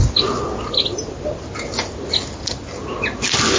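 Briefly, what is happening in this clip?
Mostly near silence, with faint rustling and clicking as a European goldfinch is worked out of a mist net by hand.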